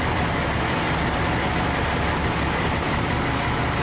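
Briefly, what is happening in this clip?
Heavy diesel engine of a rubber-tyred skidder running steadily as it drives up onto a lowboy trailer.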